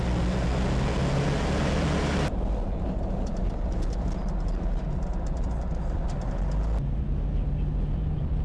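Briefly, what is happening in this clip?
Hot water poured into an insulated cup, the pitch rising as the cup fills. After a short silence comes loud, steady driving noise from a vehicle on the road, heavy wind and road noise with a low rumble, changing abruptly at a few cuts.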